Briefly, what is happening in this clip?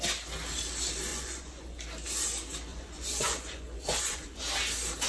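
A rubber spatula scraping thick cookie dough off a mixer paddle and against a stainless steel mixing bowl, in irregular soft scrapes and light taps.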